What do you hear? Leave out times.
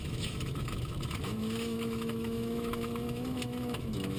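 A historic Mk1 Mini Cooper S's A-series four-cylinder engine, heard from inside the cabin, pulling hard at rally pace.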